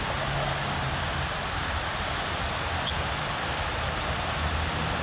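Steady low rumble and hiss of distant road traffic.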